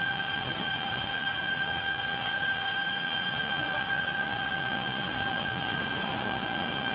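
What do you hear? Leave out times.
Tsunami floodwater rushing through the streets in a loud, steady rush of noise, with a steady high-pitched tone held unchanged above it.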